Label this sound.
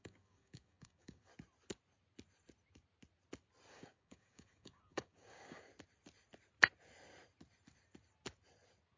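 hand claps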